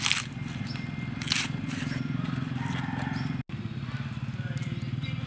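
Dough frying in a wok of bubbling hot oil, with a few sharp crackles near the start as the piece goes in, over a steady low rumble. The sound drops out for an instant a little past halfway.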